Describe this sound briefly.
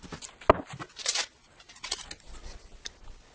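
Irregular clinks, knocks and scrapes of objects being handled on a workshop bench, with no power tool running.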